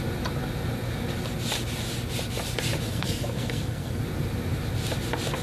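Small paintbrush making short marks on watercolour paper: faint, scattered light scratches of the brush tip over a low steady room hum.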